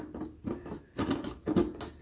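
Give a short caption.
Tin snips cutting along the edge of an ABS plastic shell.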